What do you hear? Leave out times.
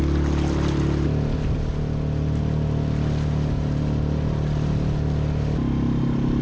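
Suzuki outboard motor running under way, pushing an inflatable boat through choppy water. Its steady drone shifts abruptly in pitch a few times, over the rush of water and wake.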